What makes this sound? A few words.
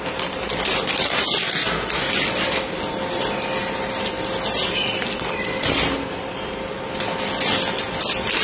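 fabric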